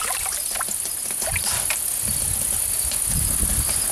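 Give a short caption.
Water splashing and dripping in a plastic stock tank as a Border Collie paws at it and dunks its muzzle after goldfish.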